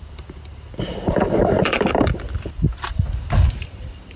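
Clicks, clinks and knocks of hand tools being handled, from a small Torx bit set as a bit is picked out. The run starts about a second in, with a couple of duller knocks near the end.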